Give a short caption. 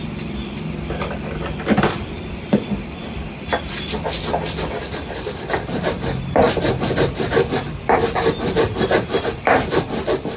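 Pickle being ground by hand on a flat grinding stone: the hand stone rubbing and scraping back and forth with sharp knocks.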